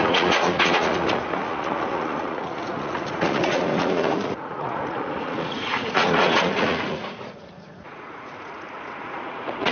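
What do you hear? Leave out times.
Supercars driving fast on rough road and dirt: a loud rush of tyre and road noise with rattling clicks, in several short clips.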